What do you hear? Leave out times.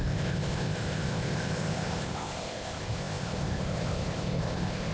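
Mercury Pro XS outboard motor running at speed, pushing the boat along with water rushing and splashing in its wake.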